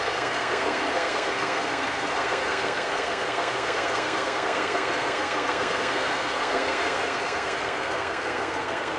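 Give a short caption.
Foden OG lorry's exposed diesel engine running steadily on the bare chassis.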